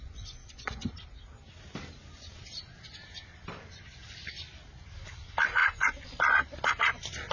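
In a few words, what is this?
duck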